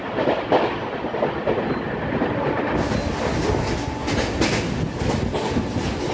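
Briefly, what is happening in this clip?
Indian Railways LHB passenger coach running at speed.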